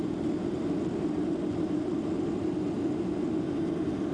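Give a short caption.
Steady engine and air noise inside a jet airliner's cabin during the climb after takeoff: an even, unbroken drone with no change in level.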